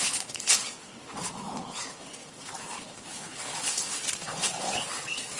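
Two dogs growling softly as they tug on a toy between them, with faint scuffling and a few short, high rising squeaks near the end.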